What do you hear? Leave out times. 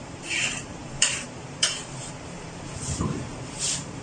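A metal spoon clinking and knocking against kitchen dishes as desi ghee is scooped out to grease a non-stick frying pan: a scattering of short clinks.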